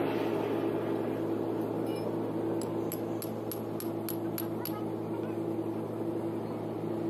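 A steady mechanical hum, with a quick, evenly spaced run of eight sharp metallic clicks about two and a half seconds in.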